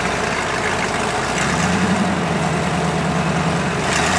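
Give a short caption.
Lifted mud-bog Jeep's engine running and revving, pitch rising and falling with the throttle.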